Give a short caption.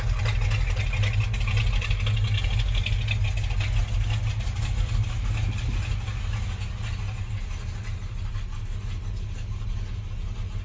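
1972 Chevrolet El Camino's V8 running at idle while parked, a steady low exhaust rumble.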